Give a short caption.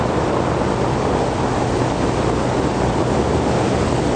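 Ski boat's engine running steadily at towing speed, a low hum under the constant rush of water spray and wind.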